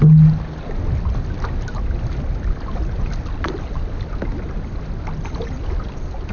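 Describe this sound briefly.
Canoe being paddled on a river: water splashing and dripping.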